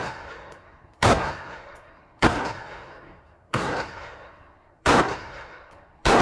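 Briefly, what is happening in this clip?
AR-15 rifle in .223/5.56 fired semi-automatically.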